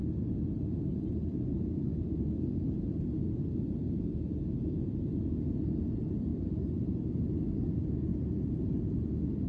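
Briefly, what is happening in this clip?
Steady low rumble of a Southwest Airlines Boeing 737's jet engines and rushing air, heard from inside the passenger cabin during the climb after takeoff.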